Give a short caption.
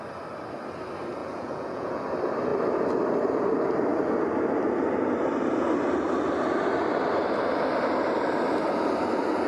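Jet engines of a taxiing Boeing 737 at low taxi power.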